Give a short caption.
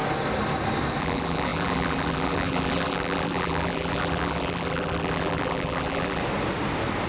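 Bombardier Innovia 300 monorail train running along its elevated concrete guideway on rubber tyres: a steady loud running noise.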